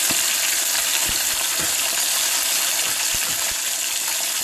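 Pike livers sizzling as they fry in hot oil in a skillet: a steady hiss with scattered sharp pops and crackles.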